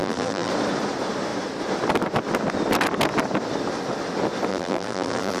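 Strong wind buffeting the microphone in rough weather at sea, a loud steady rush with a cluster of sharp crackles in the middle, over the noise of a heavy sea running.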